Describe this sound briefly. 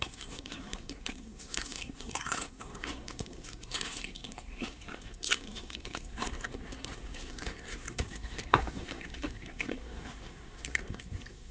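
Crunching bites and chewing of crispy BBQ Golden Olive fried chicken.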